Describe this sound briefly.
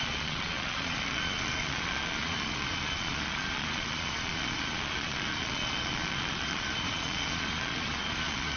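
Fire engine running steadily at high revs to drive its water pump, with a steady high whine over the rush of the water jets.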